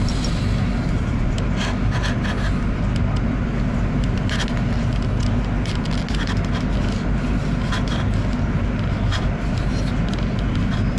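Hands handling a Zhiyun Crane M3 gimbal and its mounted camera while balancing them, giving scattered small clicks and scrapes with a sharper click just after the start, over a steady low hum.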